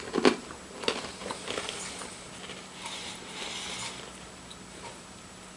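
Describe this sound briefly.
A person biting into and chewing a hard, dry ration cracker.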